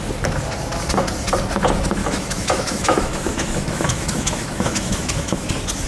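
Whiteboard eraser scrubbing back and forth across a whiteboard: a steady scratchy rubbing, dotted with many small knocks.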